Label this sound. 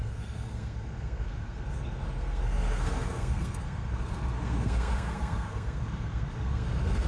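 car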